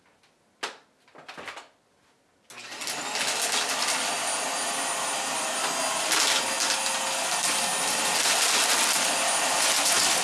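An upright vacuum cleaner is handled with a few clicks, then switches on about three seconds in. It runs steadily with a high whine as it is pushed over carpet, and cuts off suddenly near the end.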